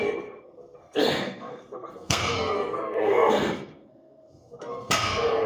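A barbell loaded with 405 lb of plates being deadlifted for reps. The plates knock on the floor as the bar touches down, with three sharp hits, and heavy breaths or grunts of effort follow each one.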